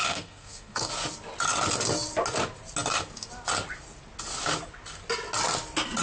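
Metal spatula scraping and stirring chickpeas through hot grit in a stainless-steel wok. The rasping strokes come about once or twice a second, with light metallic clinks against the pan.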